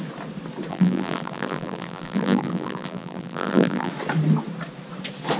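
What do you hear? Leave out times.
Scattered small clicks and soft knocks from hands handling fishing tackle and bait on a boat, over a faint steady low hum.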